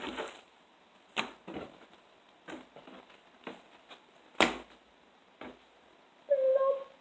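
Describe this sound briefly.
Slime being stretched, patted and spread on a wooden tabletop.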